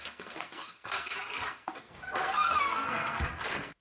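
A wooden front door being handled and shut: a few knocks and clicks, then a creaking, gliding squeal in the second half that cuts off suddenly near the end.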